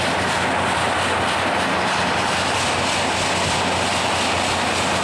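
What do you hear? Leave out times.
Automatic wire nail making machine running: a loud, steady, dense mechanical clatter with no pauses or changes.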